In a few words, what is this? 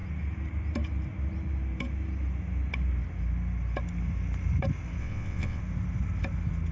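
water buffalo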